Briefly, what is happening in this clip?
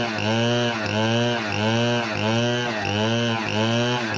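Two-stroke petrol chainsaw engine running.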